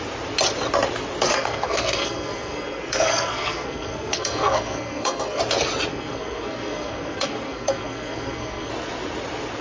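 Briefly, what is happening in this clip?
A slotted metal spoon stirring potatoes in thick curry inside a metal pressure-cooker pot, with irregular clinks and scrapes of the spoon against the pot over a faint steady hiss.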